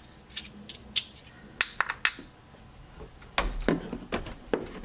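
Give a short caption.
Metal socket and extensions clinking and clicking as a 20 mm deep socket is worked down onto an engine coolant temperature sensor by feel. The clicks come in scattered ones and twos.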